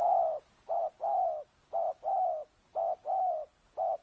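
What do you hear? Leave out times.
Spotted dove (tekukur) cooing.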